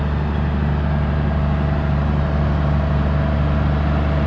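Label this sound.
tractor engine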